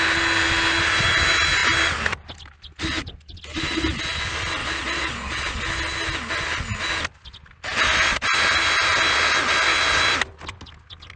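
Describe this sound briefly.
Cordless drill spinning a cleaning attachment against the metal mounting face of a backhoe's engine thermostat housing, scrubbing off leftover gasket glue. It runs in long bursts with short pauses between them.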